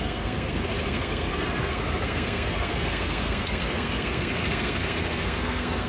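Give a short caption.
Motor cruiser under way on a river: its engine running steadily as a low rumble mixed with water and wind noise.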